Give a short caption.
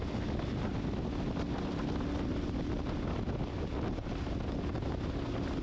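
KTM 1290 Super Adventure S's V-twin engine running at a steady cruise with a constant drone, under a heavy rush of wind over the microphone.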